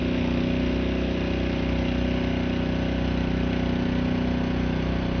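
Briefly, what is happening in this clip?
An engine or large machine running steadily at one speed, a constant low drone that does not change.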